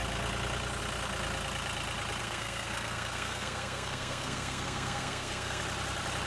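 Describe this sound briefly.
Vermeer LM42 cable plow's diesel engine running at a steady speed, with no change in pitch or loudness.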